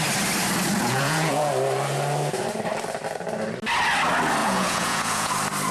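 A rally car engine at high revs, its pitch climbing in steps as it shifts up through the gears. About three and a half seconds in, the sound changes abruptly to a Mitsubishi Lancer Evolution rally car sliding through a tight asphalt hairpin, its tyres squealing as the engine drops and then revs up again.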